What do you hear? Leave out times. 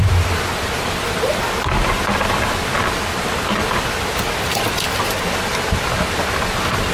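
Knocks and clicks of things being handled and set down on a portable fridge's plastic lid, among them a glass juice bottle.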